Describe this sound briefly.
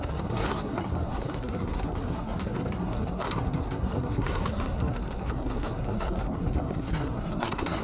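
Wind buffeting the microphone on a moving rider's camera: a loud, steady low rumble with scattered short knocks throughout.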